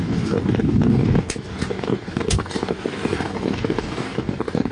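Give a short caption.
Kitchen knife chopping on a wooden cutting board, a quick run of sharp taps, over steady rain on the tent.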